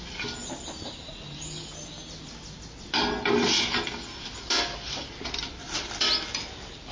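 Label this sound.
grill rack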